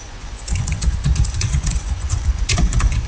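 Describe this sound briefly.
Typing on a computer keyboard: irregular runs of key clicks.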